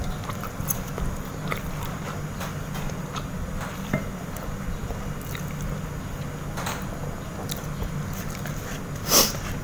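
Close-up eating sounds: chewing satay, with small clicks and taps from bamboo skewers and a spoon on the plate, and one louder knock near the end, over a steady low hum.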